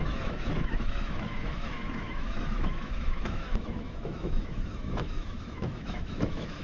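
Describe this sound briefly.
Electric drive motor and gears of a 1/8-scale RC Jeep Wrangler crawler whining, the pitch rising and falling with the throttle as it climbs over loose dirt.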